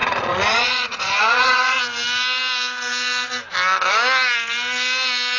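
Snowmobile engine running at high revs, holding a steady high pitch. The throttle is eased off briefly about a second in and again near four seconds, then opened back up.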